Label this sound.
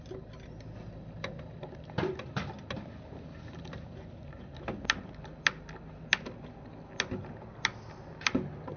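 wiring work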